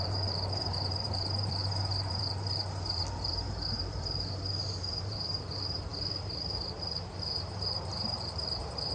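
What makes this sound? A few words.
insect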